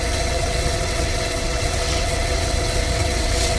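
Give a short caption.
Yokkaichi Asunarou Railway 260 series electric train standing at a station, its onboard equipment humming steadily: two steady mid-pitched tones over a low drone.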